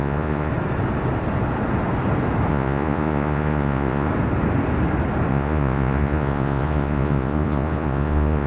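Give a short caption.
Steady outdoor background rumble.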